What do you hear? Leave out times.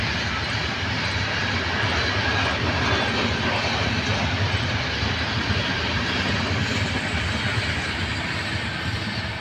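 Antyodaya Express passenger train running past on the track.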